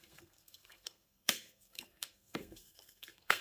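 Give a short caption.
Blocks of gym chalk (magnesium carbonate) squeezed and broken between the fingers.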